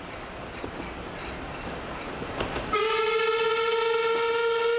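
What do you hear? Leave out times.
Steam locomotive approaching and passing close by with its train.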